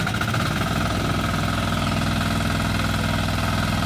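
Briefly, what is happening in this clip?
Small engine of a pagong (turtle-type) hand tractor running steadily while the tiller is pushed through deep, soft paddy mud.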